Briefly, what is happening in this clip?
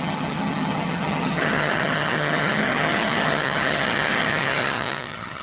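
Boeing 747-100's Pratt & Whitney JT9D turbofan engines running at power during a ground run-up, a steady jet rush with a high whine.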